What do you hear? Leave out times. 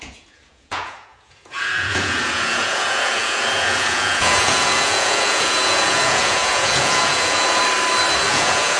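Cordless stick vacuum: sharp clicks as the handheld unit is fitted onto the wand.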